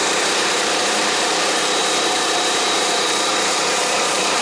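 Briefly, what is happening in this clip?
Small engine of an AP1 riding pesticide sprayer running steadily as it drives along the rows spraying, with a steady high whine over the engine noise.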